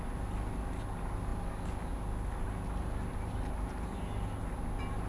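Steady low rumble of distant city traffic.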